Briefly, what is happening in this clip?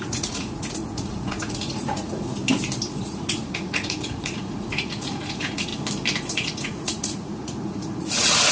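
Whole spices crackling and popping in hot mustard oil.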